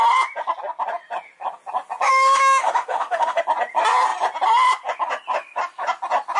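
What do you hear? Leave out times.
Hens cackling.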